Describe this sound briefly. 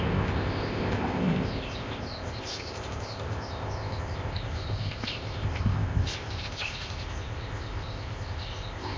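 Small birds chirping and twittering in quick short calls over a steady low outdoor hum.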